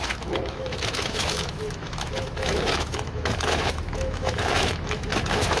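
A crumpled sheet of glossy printed paper crinkling in the hands in irregular bursts as it is scrunched and pressed and lifted on wet spray paint, loudest in the second half.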